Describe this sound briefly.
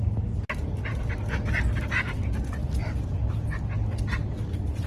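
Miniature Schnauzer panting.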